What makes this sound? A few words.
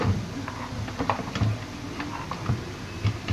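handling clicks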